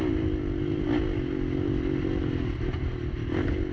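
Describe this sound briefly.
Race quad's engine running hard under throttle, heard from on board the machine. Frequent knocks and clatter come through as it crosses a rough dirt trail.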